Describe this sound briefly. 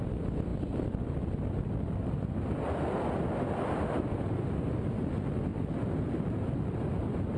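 Wind rushing over the microphone of a camera mounted on a hang glider in flight.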